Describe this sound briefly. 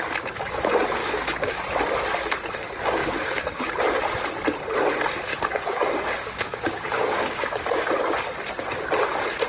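Water splashing continuously as legs kick hard in a shallow inflatable pool: a fast, uneven run of splashes that starts suddenly.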